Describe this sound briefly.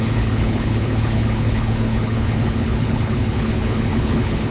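Single-engine aerobatic aircraft's piston engine and propeller droning steadily, heard from inside the cockpit over a steady hiss of air.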